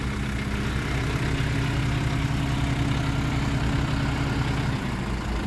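Truck engine idling steadily while it runs a truck-mounted crane that lowers bonsai off the flatbed. A heavier low hum comes in about a second in and drops away about four and a half seconds in.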